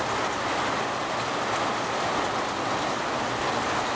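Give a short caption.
Heavy rain pouring steadily in a thunderstorm, a dense, even hiss of drops striking roofs and ground.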